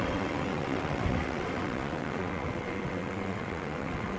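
Madrid Metro train running slowly alongside the platform: a steady rumble with a faint motor whine that dies away about one and a half seconds in.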